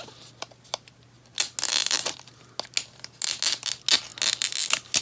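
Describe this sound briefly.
Sticker seal on a plastic capsule ball being slit with a small blade and peeled away, in irregular bursts of short scratchy tearing and rustling.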